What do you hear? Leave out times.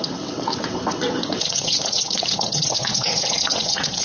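Thick palak paneer gravy boiling in a kadhai, its bubbles popping and plopping.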